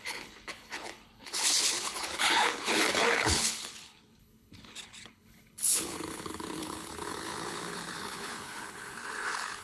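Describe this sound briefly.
Close-up handling of slime-filled rubber balloons.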